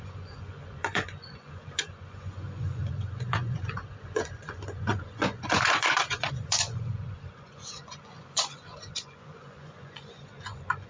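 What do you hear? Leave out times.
Handling noises: scattered clicks, taps and light scraping as a plastic tray, cardboard packaging and a small cleaning brush are handled.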